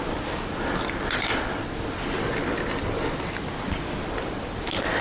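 Metal squeeze-handle cookie scoop clicking and scraping against a stainless steel mixing bowl while scooping thick cookie dough: a few short sharp clicks, with a quick cluster near the end.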